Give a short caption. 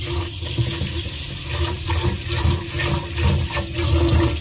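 Tap water running in a steady stream into a pot of rice in a stainless steel sink while the rice is rinsed by hand.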